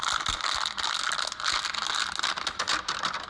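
Handheld noisemaker toy rattling: a dense, irregular run of rasping clicks with a few heavier knocks, fading out at the end.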